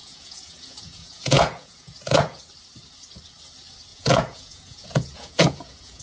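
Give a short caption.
Chef's knife cutting an onion on a cutting board.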